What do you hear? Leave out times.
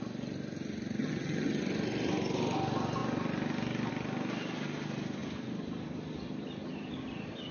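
Road traffic going by, with two vehicles passing louder.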